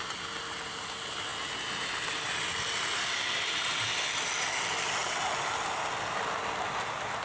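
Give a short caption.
Hornby 00 gauge model train, the Duchess of Montrose locomotive with a long rake of coaches, running past close by on garden track: a steady whirr and clatter of small wheels on rail.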